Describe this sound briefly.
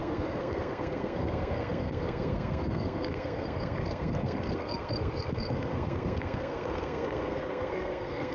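Small electric wheels rolling on an asphalt lane: steady tyre noise with a faint steady hum.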